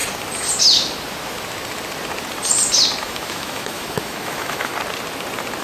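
A forest songbird calling: a short, high note that falls in pitch, heard twice about two seconds apart over faint outdoor background. Two sharp clicks come a little past the middle.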